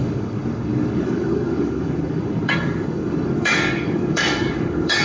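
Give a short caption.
Hammer blows on red-hot rail steel, each strike a sharp clang with a high ring.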